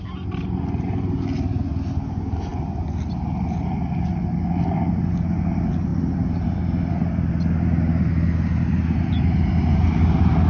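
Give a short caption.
Frogs calling at the lake edge, a steady run of short repeated calls.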